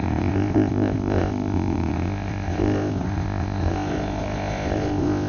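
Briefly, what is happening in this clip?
Honda Monkey's 181cc big-bore single-cylinder four-stroke engine running while the bike is ridden. Its pitch rises and falls again and again as the throttle is opened and closed.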